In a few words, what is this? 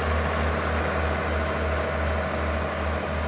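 road roller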